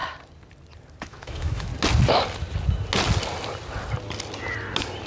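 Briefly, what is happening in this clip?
Machete hacking at thin green tree branches: swishes through leafy twigs.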